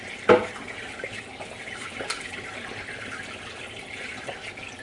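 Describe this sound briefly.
Kitchen tap running steadily into a sink while utensils are washed under it, with a few light clicks.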